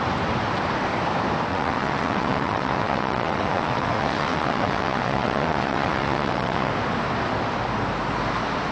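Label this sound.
road traffic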